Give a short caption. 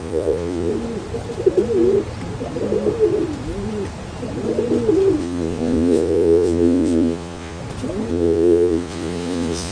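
Domestic pigeons cooing.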